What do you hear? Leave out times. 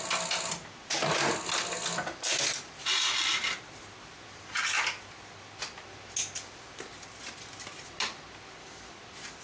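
Scattered clicks and rustles of hands handling a stitched leather piece at a stopped leather sewing machine.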